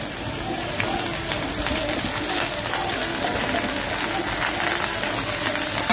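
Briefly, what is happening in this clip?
Chopped okra frying in hot oil in a kadai while it is added and stirred with a spoon.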